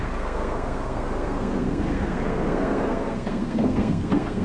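Steady heavy rumbling and crackling as railway track and its wooden sleepers are torn up, with several sharp knocks near the end.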